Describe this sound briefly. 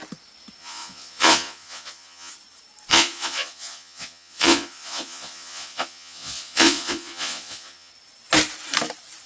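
Repeated chopping strikes, a blade biting into wood.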